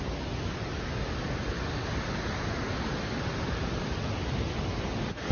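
Small waterfall pouring over rocks into a stream, a steady, even rush of water. It breaks off briefly near the end and then carries on.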